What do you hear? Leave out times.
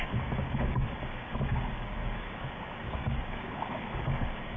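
Water slapping and knocking irregularly against the hull of a small paddled boat.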